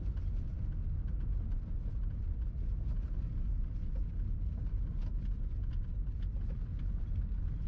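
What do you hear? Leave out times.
Steady low rumble of a vehicle driving slowly over a packed-snow road, heard from inside the cabin, with scattered light clicks and knocks.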